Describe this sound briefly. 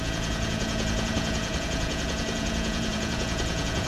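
Helicopter in flight, heard from its open cabin door: steady rapid rotor thudding with a constant turbine whine.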